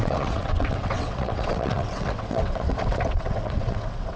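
Footsteps crunching on loose stones and gravel: an uneven run of short crunches, several a second.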